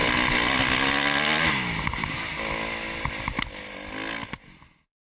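Honda CRF 250 dirt bike's four-stroke single-cylinder engine revving under throttle, then dropping in pitch as the throttle closes about one and a half seconds in, with knocks and wind noise over it. The sound fades away and stops about five seconds in.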